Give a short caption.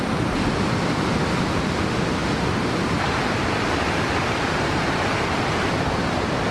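Mountain river running over a rocky bed: a steady rush of flowing water, its tone shifting slightly a few times.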